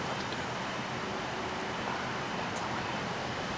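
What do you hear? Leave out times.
Steady rushing of wind through the trees, holding at one level throughout.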